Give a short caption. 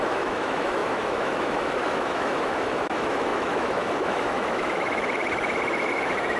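Male kajika frog (Buergeria buergeri) calling in several whistling, bird-like phrases.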